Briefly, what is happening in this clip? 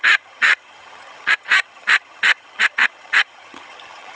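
Duck quacks, ten short calls in all: three quick ones, a brief pause.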